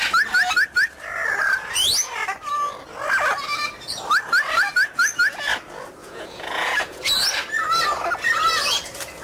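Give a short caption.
Amazon parrots calling and chattering, with several quick runs of rapidly repeated clucking notes among other squawks and calls.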